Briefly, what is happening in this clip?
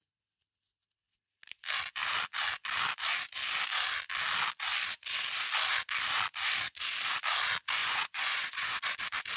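Velcro hook tape being rubbed and scratched against loop fabric in rapid, rough, crunchy strokes.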